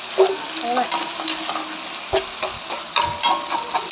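Squash shoots and garlic stir-frying in a stainless steel wok: a steady sizzle under repeated knocks and scrapes of wooden chopsticks against the pan. The pan rings briefly after the sharpest knocks, about three and four seconds in.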